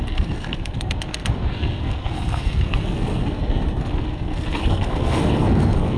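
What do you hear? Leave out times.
Mountain bike descending a rough dirt trail: steady wind noise on the microphone, tyre noise and irregular rattles and knocks from the bike over the bumps.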